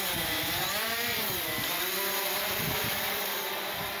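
Quadcopter drone in flight, its propellers buzzing with a whine that rises and falls in pitch as the motors speed up and slow down.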